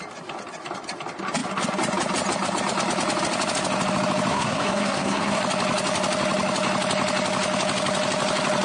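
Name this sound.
diesel engine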